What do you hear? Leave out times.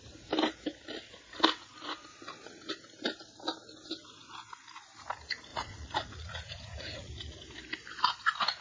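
A person chewing and biting into crunchy food close to the microphone.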